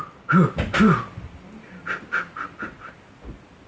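A man's voice making three short "whoo" sounds in the first second or so, each rising and falling in pitch, followed by a few fainter short vocal sounds.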